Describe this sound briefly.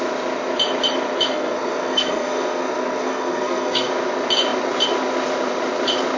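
Steady machine hum with a hiss, broken by about a dozen faint sharp clicks scattered at irregular moments.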